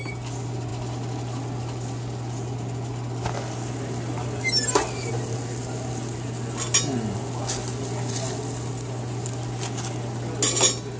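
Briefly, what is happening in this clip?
Scattered metal clinks and knocks of tongs and a stainless-steel commercial panini press being handled while making a grilled cheese sandwich, over a steady low hum.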